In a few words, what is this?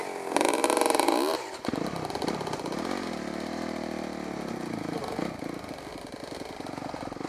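dirt bike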